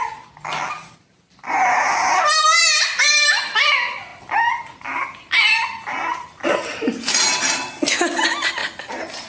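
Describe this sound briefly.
French bulldog puppy whining and yipping in a string of short, high cries that rise and fall.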